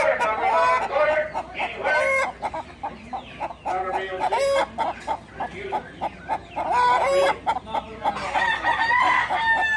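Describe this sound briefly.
Caged hens clucking and chattering in a continuous run of short calls.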